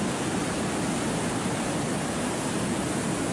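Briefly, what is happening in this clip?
Muddy floodwater pouring over a lake's concrete spillway weir, a loud, steady rush of water: the lake is full and overflowing after heavy rain.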